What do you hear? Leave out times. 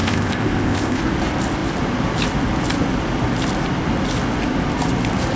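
Street-food kitchen sounds: a steady hum with light clicks of utensils.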